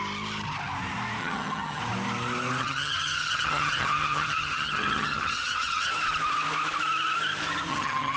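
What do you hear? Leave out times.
Rear-wheel-drive BMW E30 drifting: tyres squealing continuously with a wavering pitch while the engine revs up and down through the slides.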